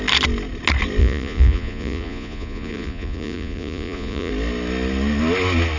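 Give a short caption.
Off-road dirt bike engine revving up and down over and over as it is ridden along a rough trail.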